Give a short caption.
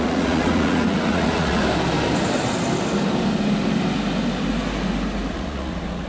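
Diesel multiple-unit passenger train running through the station on the near track.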